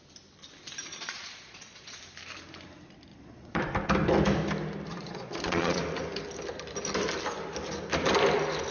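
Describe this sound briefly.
A bunch of keys jangling and clinking.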